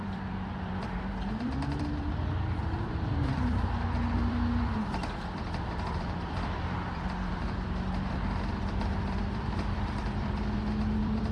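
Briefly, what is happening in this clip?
Alexander Dennis Enviro400 MMC double-decker bus heard from inside, its engine and drivetrain giving a low rumble with a steady humming tone. The pitch rises and falls as the bus speeds up and eases off in slow traffic.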